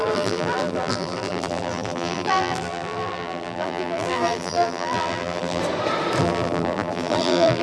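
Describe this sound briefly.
A handball bouncing and thudding on a wooden sports-hall floor during play, with voices and shouts echoing through the hall.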